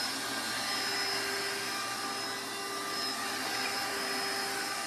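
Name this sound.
vacuum cleaner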